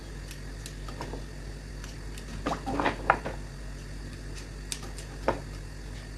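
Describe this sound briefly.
Fresh green beans being snapped and trimmed by hand with a small knife over a plastic bag: scattered soft snaps, clicks and rustles.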